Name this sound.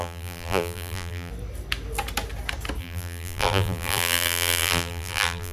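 cordless drill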